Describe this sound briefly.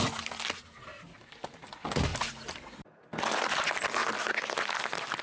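Car tyre rolling over and crushing plastic toothpick dispensers full of wooden toothpicks.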